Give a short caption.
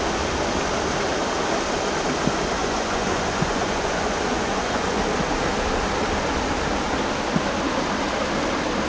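Shallow hill stream rushing over rocks: a steady, even rush of water.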